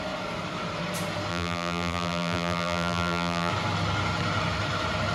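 A steady low mechanical hum with a faint wavering whine above it, swelling slightly through the middle.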